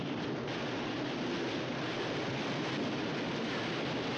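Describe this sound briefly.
Audience applauding.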